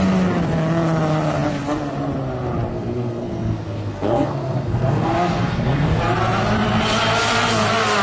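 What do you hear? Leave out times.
Autobianchi A112's four-cylinder engine revving hard through a tight slalom, its pitch climbing and dropping again and again as the car accelerates and lifts off between the turns, with a couple of brief dips.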